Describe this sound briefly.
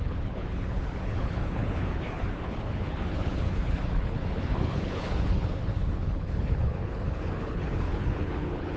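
Ocean surf breaking and washing up a sandy beach, with wind buffeting the microphone.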